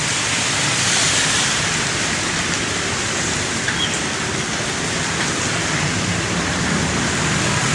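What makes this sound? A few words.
engine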